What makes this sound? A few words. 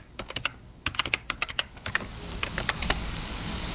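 typing, sizzling meat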